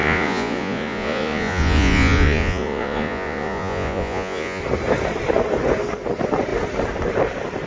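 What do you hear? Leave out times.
Steady road traffic passing close by: motor scooters and cars, engine hum and tyre noise.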